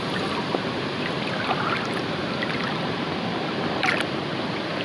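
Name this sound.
river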